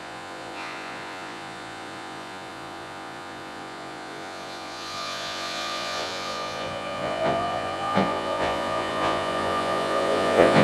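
Sotetsu 8000 series electric train starting away from a standstill. A hiss of air comes about four and a half seconds in, then the Hitachi IGBT-VVVF inverter's whine rises in pitch as the train accelerates, with clicks of wheels over rail joints. Everything grows louder toward the end.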